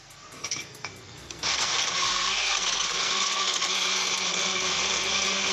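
A few clicks as the jar of a Deuron electric countertop blender is set on its base, then about two seconds in the motor starts and runs steadily at full speed, blending tomatoes, green chillies and water into a chutney.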